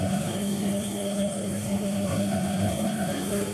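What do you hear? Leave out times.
A steady low electrical hum with a stack of even overtones, unchanging throughout.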